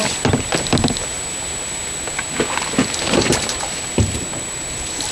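A swamped sea kayak being tipped up and emptied after a capsize: a few short, separate splashes and knocks as the water drains out and the hull shifts.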